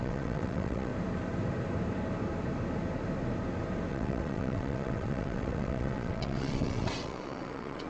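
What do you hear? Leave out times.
Road and engine noise inside a moving Toyota Camry's cabin.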